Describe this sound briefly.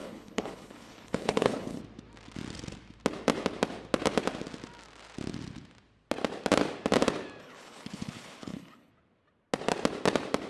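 Fireworks finale.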